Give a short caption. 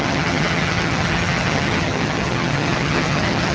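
Sea surf breaking and washing up the beach, a steady rushing noise, with wind buffeting the microphone in a low, uneven rumble.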